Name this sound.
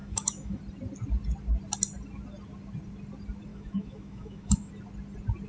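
computer mouse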